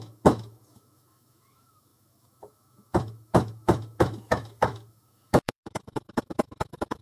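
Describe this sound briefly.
Claw hammer striking a small metal lock part on a rubber desk mat.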